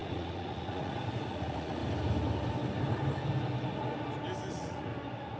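Low rumble of a passing vehicle, swelling about one and a half to three and a half seconds in and then easing off.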